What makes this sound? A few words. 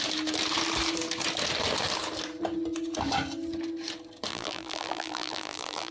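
packing paper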